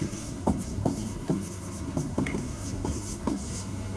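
Dry-erase marker writing on a whiteboard: a faint run of short strokes as a word is written.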